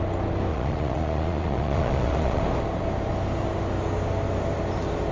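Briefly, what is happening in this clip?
Yard switcher (shunting locomotive) running with a steady hum while hauling stored locomotives through the depot yard.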